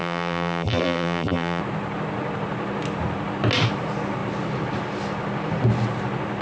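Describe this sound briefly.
A few short knocks and bumps from the white plastic-pipe embroidery frame being handled and shifted.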